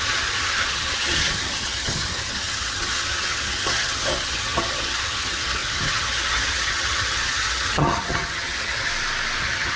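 Stir fry of tempeh and vegetables sizzling steadily in a hot skillet while a wooden utensil stirs it, with a few light taps and one sharp knock about seven and a half seconds in.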